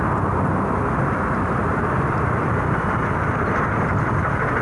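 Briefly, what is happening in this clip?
Motor scooter underway in city traffic.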